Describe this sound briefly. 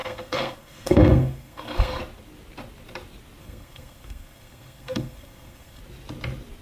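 Handling at a small plastic mini sewing machine with its motor not running.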